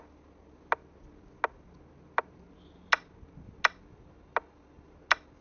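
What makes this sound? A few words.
clock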